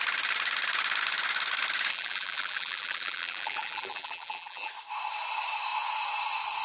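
Homemade syringe compressed-air engine running fast with a rapid, even puffing of exhaust air and rattle of its wooden linkage. About halfway through it slows and stops with a few ticks, leaving a steady whistle of compressed air escaping.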